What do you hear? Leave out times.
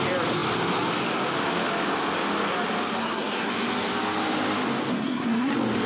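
Hobby stock race cars' engines running hard on a dirt oval, a loud, steady racket, with the engine note swelling and bending up and down as cars pass close by mid-way through.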